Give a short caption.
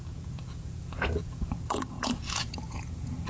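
Close-miked sipping and swallowing of beef radish broth from a small plastic cup, with short wet mouth sounds at irregular intervals.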